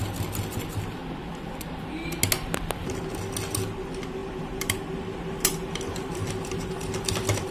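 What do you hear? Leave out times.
Domestic sewing machine stitching piping onto a neckline.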